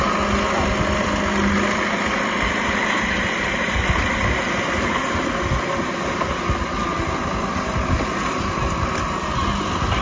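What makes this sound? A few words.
bulldozer engine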